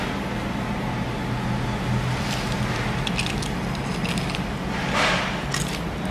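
Crunching and chewing of a crispy fried chicken strip close to the microphone, a series of short crackly crunches around the middle and near the end, over a steady low hum.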